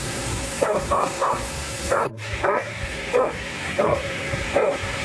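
A dog barking at the water as it wades in a creek: short barks repeated about nine times at uneven intervals, over the steady rush of the creek.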